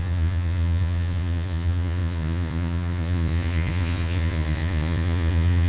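Diesel locomotives of an approaching freight train running with a steady low drone that grows slightly louder.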